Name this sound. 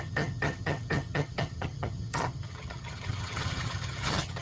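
sewing machine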